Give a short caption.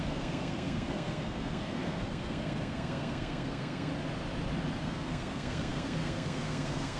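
Steady outdoor rushing noise, even throughout.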